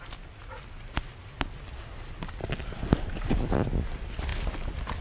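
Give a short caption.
Footsteps going down a steep bush track under a heavy load, with undergrowth and ferns brushing against clothing.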